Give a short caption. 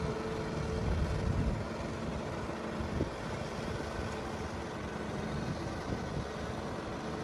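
Kubota farm tractor's diesel engine running steadily under load as it pulls a rotary tiller through flooded paddy mud.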